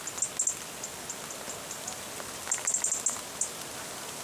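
European robin giving short, high-pitched ticking calls in quick clusters, one about half a second in and a longer run around the middle, over a faint steady hiss.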